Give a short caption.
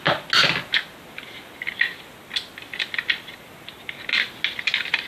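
Airsoft rifle parts handled on a workbench: a run of light plastic and metal clicks and taps, with a few louder knocks as parts are set down.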